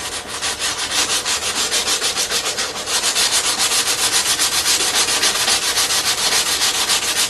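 180-grit sandpaper on a hand block rubbing back dried modelling putty on a plastic model saucer, in quick, even back-and-forth strokes. The putty is sanding off as a fine dry powder.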